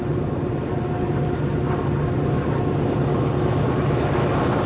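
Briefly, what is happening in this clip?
Several diesel-electric locomotives hauling a long double-stack container train approach under power.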